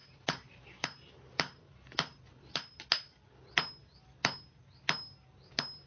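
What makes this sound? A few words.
hammer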